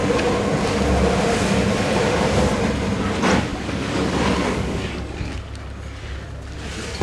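Safari vehicle's engine running with a steady rumble and noisy hiss, with a single knock about three and a half seconds in.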